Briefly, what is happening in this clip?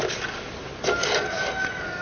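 Plastic ball rolling and rattling around the tracks of a three-tier cat ball-track toy, with sharp clicks and knocks as a cat's paws bat at the ball and the plastic tiers.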